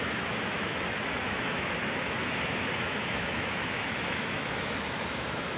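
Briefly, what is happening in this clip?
Water from a dam's automatic siphon spillway rushing out in a steady, loud torrent of churning water. The siphons have opened by themselves because the reservoir has risen after heavy rains.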